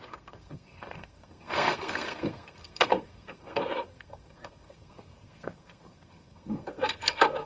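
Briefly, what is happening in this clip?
Intermittent metallic clicks and clattering of hand tools and bolts being handled while a clutch-puller tool is fitted to an A/C compressor clutch plate. Short bursts of rattling are separated by single sharp clicks and quieter gaps.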